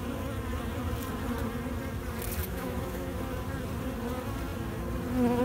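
Honeybees buzzing in a dense crowd at a hive entrance during a robbing attack, with foreign bees fighting to get in. The hum is steady, and one bee buzzes louder for a moment about five seconds in.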